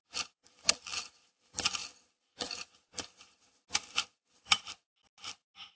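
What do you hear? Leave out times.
Metal hoe blade chopping and scraping into dry soil and grass.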